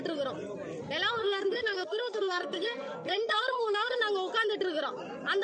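A woman speaking in Tamil, with a crowd chattering behind her.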